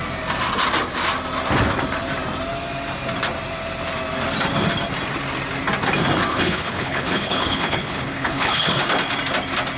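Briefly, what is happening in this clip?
Raptor side-loading recycling truck working its automated arm with the engine running and a steady whine underneath, while bins are lifted and tipped.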